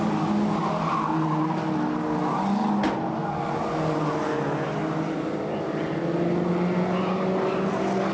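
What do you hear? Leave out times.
Several historic stock cars (old saloon cars) racing together, their engines running hard and revving up and down as they go round the track.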